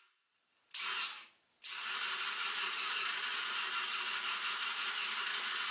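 Small electric motor of a homemade string-and-pulley cat toy, running with a steady hum and hiss. It winds down to a stop about half a second in, runs for half a second, then starts abruptly and runs steadily.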